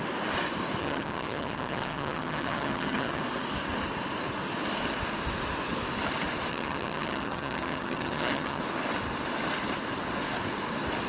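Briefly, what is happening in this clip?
Steady hiss of steam venting from a boiling mud pot and fumaroles, with uneven gusts of wind buffeting the microphone.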